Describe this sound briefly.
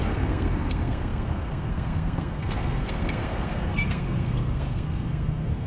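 City road traffic heard from a bicycle-mounted action camera: a steady low rumble of wind on the microphone and road noise, with cars and buses passing.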